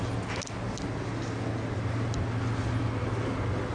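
A steady low mechanical hum, with two light clicks in the first second.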